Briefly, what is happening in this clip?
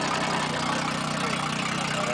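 Four Winns boat's sterndrive inboard engine idling steadily, running after being started on a newly fitted starter.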